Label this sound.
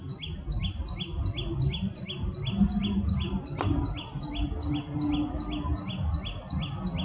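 chirping animal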